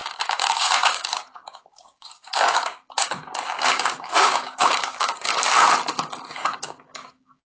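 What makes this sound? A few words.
pack wrapper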